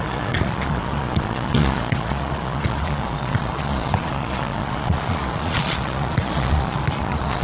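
Scattered sharp knocks and thuds at irregular intervals, from footballs being struck and bouncing and from feet moving on artificial turf, over a steady low rumble.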